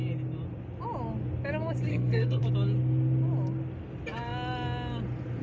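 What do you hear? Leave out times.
Steady low drone of a car's engine and road noise heard inside the cabin while driving. Short bits of voice and laughter ride over it.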